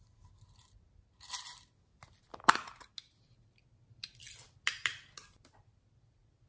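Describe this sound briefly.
Small plastic containers of slime toppings being handled, opened and shaken out over the slime: a string of separate short crackles and rustles, with a few sharp clicks.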